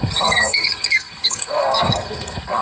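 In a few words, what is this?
wild dog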